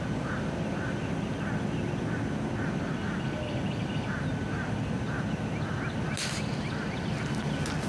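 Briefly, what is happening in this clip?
A golf club striking the ball.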